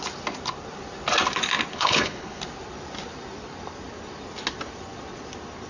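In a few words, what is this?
coffee maker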